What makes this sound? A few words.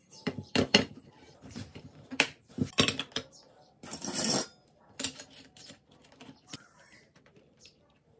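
power tool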